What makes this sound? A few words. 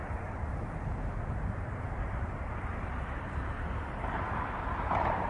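wind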